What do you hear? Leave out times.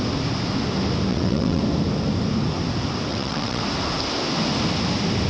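Loud, steady rush of churning water with a low, uneven rumble underneath.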